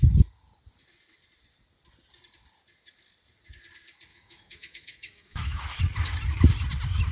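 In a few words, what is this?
animal calls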